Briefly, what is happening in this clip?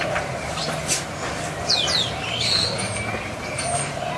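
Pacific black ducklings peeping: scattered short, high chirps that fall in pitch, coming several times over a light outdoor background.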